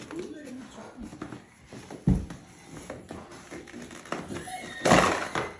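A decorated cardboard Easter egg being handled and pulled open: scattered knocks and rustles, with a heavier thump about two seconds in and a louder rustling burst about five seconds in.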